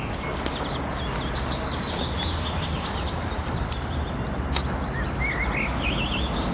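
Small birds singing and twittering over a steady low outdoor rumble, with one sharp click about five seconds in.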